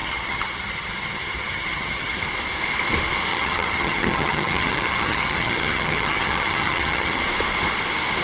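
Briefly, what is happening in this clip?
Whitewater rapids rushing steadily around a kayak.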